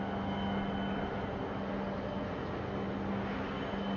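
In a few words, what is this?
port machinery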